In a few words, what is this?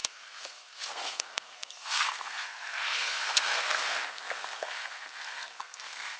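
water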